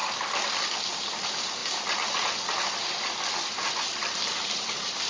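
Heavy rain pouring, a steady hiss dotted with many small splashes and drips. Water coming off the apartment rooftops makes it sound heavier than it actually is.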